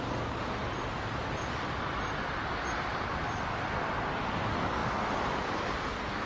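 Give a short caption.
Steady road and traffic noise heard from a moving vehicle on city streets.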